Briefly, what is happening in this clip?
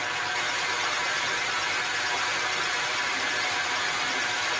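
Metal lathe running at steady speed with a dense, even gear-train whir and rattle.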